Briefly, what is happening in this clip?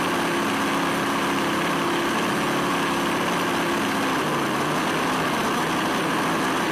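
Sense Hobby ESS-One engine-sound module playing a simulated V8 through the RC buggy's onboard speaker, its pitch rising and falling several times as the throttle changes. Under it runs a steady hiss of the tyres and drivetrain on asphalt.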